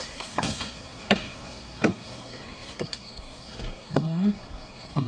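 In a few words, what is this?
cricket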